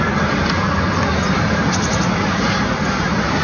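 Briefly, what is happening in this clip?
Sendai Subway Tozai Line linear-motor train running out of the station with a steady low rumble.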